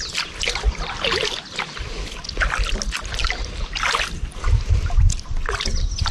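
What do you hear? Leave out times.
Kayak paddle dipping and splashing through the water, stroke after stroke at an uneven pace, with water trickling off the blade.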